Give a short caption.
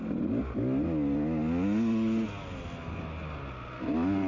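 Yamaha 250 dirt bike engine under racing throttle.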